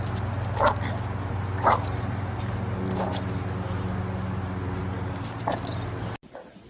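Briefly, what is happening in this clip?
A dog barking in about six sharp single barks, spaced irregularly, over a steady low hum.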